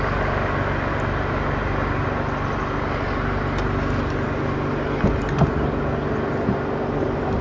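Motor humming steadily under the boat, with a few light knocks about five and a half and seven and a half seconds in.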